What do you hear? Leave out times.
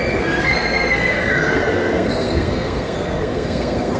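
Hum of a large terminal hall.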